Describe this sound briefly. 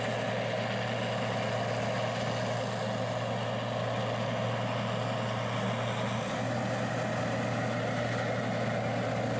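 Gleaner R60 combine's diesel engine running steadily at a constant speed, an even low drone with no change in pitch.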